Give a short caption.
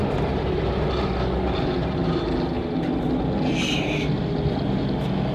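A vehicle engine running steadily.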